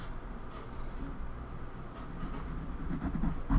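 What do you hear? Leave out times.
Graphite pencil scratching across sketchbook paper in short, irregular sketching strokes.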